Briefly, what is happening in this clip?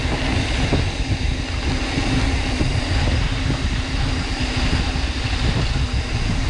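Mountain bike riding a dirt trail, heard from a handlebar-mounted camera: steady wind buffeting on the microphone and tyre rumble on dirt, with a steady hum.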